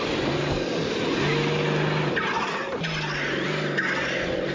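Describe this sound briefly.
Electric RC crawler's motor and gearbox whining as it drives, the pitch rising and falling with the throttle.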